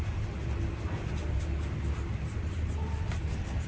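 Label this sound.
paintbrush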